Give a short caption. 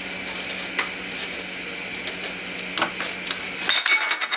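Metal spoon scraping seeds and stringy pulp out of a halved raw spaghetti squash.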